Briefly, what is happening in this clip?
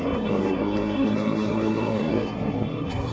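KTM RC 390's single-cylinder engine pulling under throttle over road and wind noise, its note climbing slightly.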